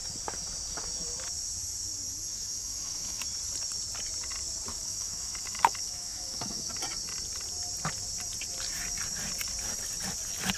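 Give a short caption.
Steady, high-pitched chorus of insects chirring in the forest.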